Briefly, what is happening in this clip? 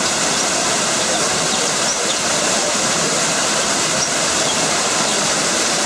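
Shallow stream running fast over rocks, a steady rushing of water, with a few faint high chirps now and then.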